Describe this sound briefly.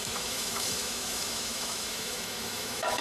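Mushrooms sizzling in a hot frying pan.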